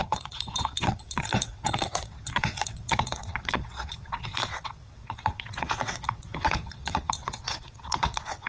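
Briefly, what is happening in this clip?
Shepherd-mix puppy gnawing a chew stick: irregular crunches and sharp clicks of teeth on the stick.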